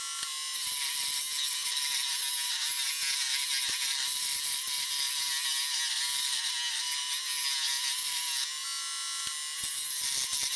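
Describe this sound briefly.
Scroll saw running, its blade cutting through a wooden board with a steady buzzing rattle.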